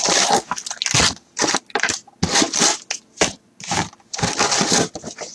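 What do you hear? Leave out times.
Wrapped trading-card packs crinkling and rustling as they are lifted out of a cardboard hobby box and stacked, a quick irregular run of short crackly scrapes and rustles.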